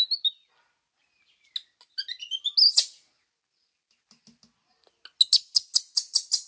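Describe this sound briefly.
Baby macaque giving high-pitched squeaks and chirps, some rising in pitch.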